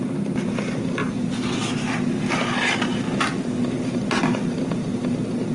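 Paper rustling and scraping in several short bursts as a pencil is slid out of a folded paper sleeve, then a single sharp click about four seconds in.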